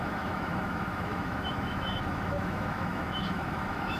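Steady street-market din with a low hum, and a few brief high beeps or chirps about two seconds in and again near the end.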